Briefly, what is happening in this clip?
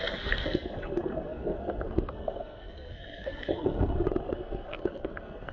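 Underwater sound picked up by a submerged camera: a rushing, gurgling rumble of water, with many small crackling clicks.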